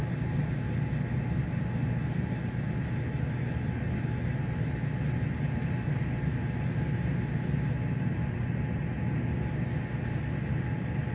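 Steady low mechanical hum of plant machinery, even throughout with a few faint steady tones above it, and a few faint ticks.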